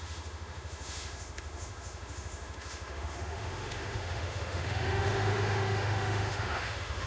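Yamaha NMAX scooter's single-cylinder engine running at low speed as it rides up close. It grows louder for a second or two about four and a half seconds in, with a steady hum over the firing pulse.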